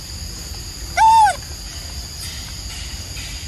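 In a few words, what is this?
monkey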